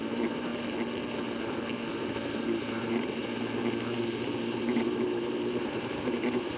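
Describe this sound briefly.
Yamaha PW50 mini bike's small two-stroke single-cylinder engine running hard at a steady high rev, its pitch drifting a little up and down.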